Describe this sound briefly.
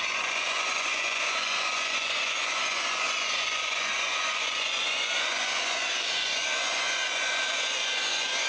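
Corded electric rotary polisher running with a foam pad pressed against a van's painted body panel, polishing in glaze: a steady motor whine whose pitch wavers slightly as the pad is worked across the paint.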